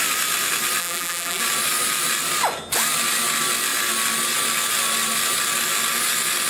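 Die grinder with a spiral-cut carbide burr cutting metal inside a cylinder head's exhaust port, blending down the port wall: a steady high whine over a harsh hiss. About two and a half seconds in it is let off, the whine falling as the burr spins down, then it is started again at once.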